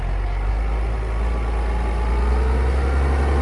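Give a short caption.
Diesel farm tractor engine running steadily at work. Its level swells and eases.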